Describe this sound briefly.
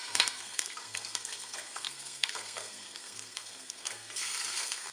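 Raw skin-on chicken legs searing in hot oil in a stainless steel stockpot.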